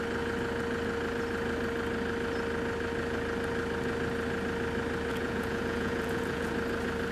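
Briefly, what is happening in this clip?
A vehicle engine idling with a steady hum.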